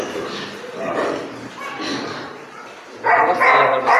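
A pen of young pigs grunting and squealing, with a louder burst of squeals near the end.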